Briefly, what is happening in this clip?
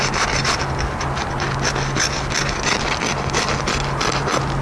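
Knife sawing through the crisp crust of a freshly baked bread roll: a faint, irregular run of crackling scratches and crunches as the blade works around the top.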